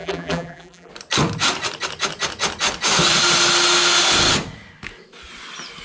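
Ryobi cordless drill-driver running steadily for about a second and a half, driving a screw into the washer's lower front panel. Before it comes a string of clicks and knocks from handling the drill and panel.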